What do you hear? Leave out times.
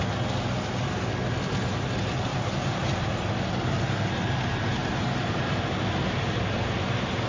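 LS compact tractor's diesel engine running steadily under load, driving a Sicma PTO rototiller through the soil.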